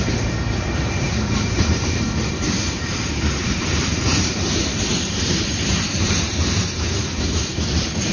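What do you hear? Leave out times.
Freight train's covered hoppers and tank cars rolling past at close range: a steady rumble of steel wheels on rail with clickety-clack over the rail joints.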